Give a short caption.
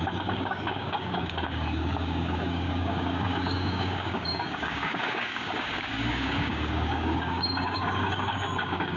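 Caterpillar D6R XL crawler dozer's diesel engine running under load while the dozer works into the brush.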